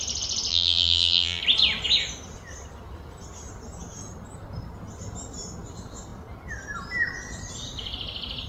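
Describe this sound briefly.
High-pitched outdoor animal calls.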